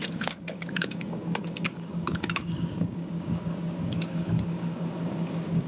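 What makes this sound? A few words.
fishing gear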